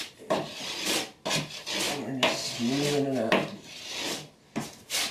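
Trowel scraping and smoothing mortar over Kerdi waterproofing band on cement board, in a series of scraping strokes with one longer stroke about one and a half seconds in. A short voiced hum is heard midway.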